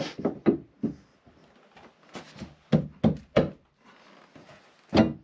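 A heavy wooden boat floor timber being shifted and knocked into place in the bilge: a series of dull wooden knocks and thumps, three in quick succession in the middle and a sharp one near the end.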